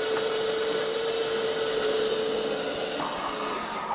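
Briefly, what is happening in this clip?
Saeco Royal Cappuccino bean-to-cup machine frothing milk.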